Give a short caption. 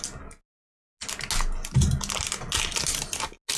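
Foil wrapper of a 2020 Topps Gypsy Queen baseball card pack crinkling and tearing as it is ripped open by hand.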